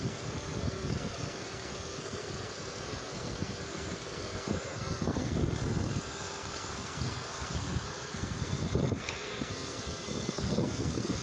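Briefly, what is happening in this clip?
Car engine idling steadily under the open hood.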